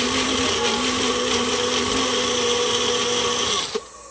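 Magic Bullet personal blender running steadily, whipping raw eggs to a froth; the motor cuts off about four seconds in.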